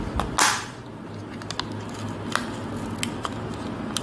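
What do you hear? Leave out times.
Hands handling a roll of washi tape and a craft knife on a tabletop: a few sharp clicks.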